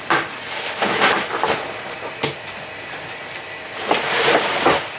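A fish knife knocking on a wooden chopping block and trevally flesh slapping on it: a few sharp knocks in the first half. A longer wet slapping and swishing near the end as a long fillet is swung and thrown down.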